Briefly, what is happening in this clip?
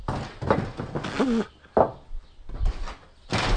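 Old roof sheathing being pried loose from below with a long wooden board: scattered knocks and creaks of wood.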